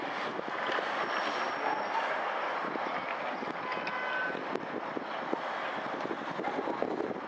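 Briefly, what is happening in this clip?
Steady outdoor city noise, mostly distant road traffic, with a few faint clicks and a couple of brief thin whistle-like tones.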